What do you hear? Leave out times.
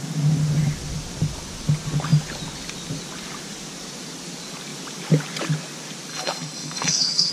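Spinning reel being wound in spells as a lure is retrieved, a low hum that starts and stops.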